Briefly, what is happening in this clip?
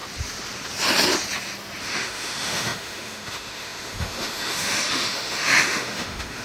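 Snowboard sliding and scraping over slushy early-summer snow.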